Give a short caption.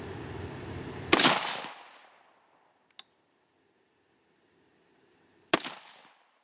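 Three rifle shots from an AR-15 with a 20-inch 1-8 twist match barrel firing 55-grain V-Max rounds.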